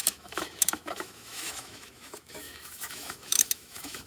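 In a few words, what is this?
ratchet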